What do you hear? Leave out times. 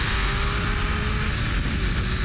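1998 Suzuki GSX-R 600 SRAD's inline-four engine pulling steadily under way.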